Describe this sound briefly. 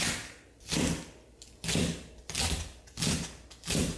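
Chef's knife slicing red cabbage into thin shreds on a plastic cutting board.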